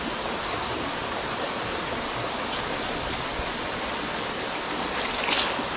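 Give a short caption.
Steady rush of shallow stream water.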